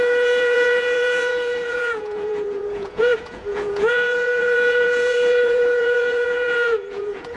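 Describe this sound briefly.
Steam-hauled passenger train passing, with a fast, dense clatter of exhaust and wheels on the rails.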